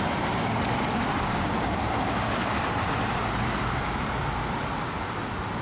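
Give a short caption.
A fire engine's siren wails as the pumper drives off on a call.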